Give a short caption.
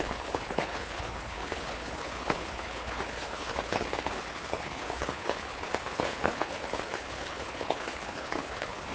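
Steady rain falling on a nylon tarp and tent, a constant patter dotted with many sharp, irregular drop taps.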